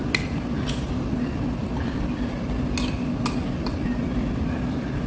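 A steady low hum with a few light clicks and clinks of glass and tableware as a green soju bottle is handled. Near the end comes a brighter, ringing glass clink.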